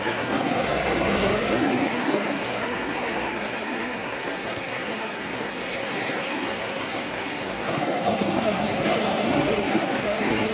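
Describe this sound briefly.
Small waves breaking and washing up a sandy beach.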